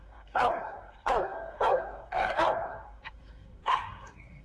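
Small dog barking loudly through a bark amplifier, a loudspeaker horn strapped to its back: about six sharp barks, with a longer gap before the last one.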